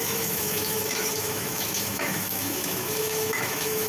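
Potato patties (aloo tikki) shallow-frying in hot oil, sizzling steadily. A few sharp clicks come about a second apart as a spatula knocks against the pan while the patties are turned.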